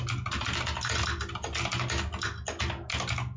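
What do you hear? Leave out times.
Typing on a computer keyboard.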